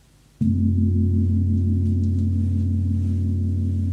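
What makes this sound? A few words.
gong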